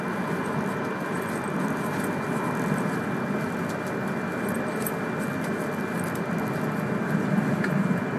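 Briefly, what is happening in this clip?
E3-series Akita Shinkansen Komachi train running along the Ōu Line, heard inside the passenger car: a steady rumble of wheels on rail.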